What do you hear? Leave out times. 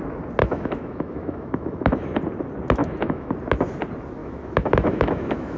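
Fireworks exploding overhead.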